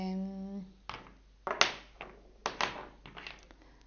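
Small wooden cubes knocking and clacking as they are picked up and set down on a wooden table, several light knocks with the sharpest about two seconds in.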